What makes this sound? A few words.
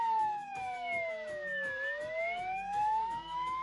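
siren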